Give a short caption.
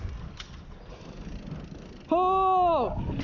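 Mountain bike descending a rocky downhill trail: tyres crunching over gravel and rock, the bike rattling, and wind on the helmet-mounted microphone.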